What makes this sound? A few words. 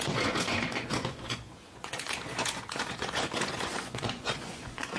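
plastic bag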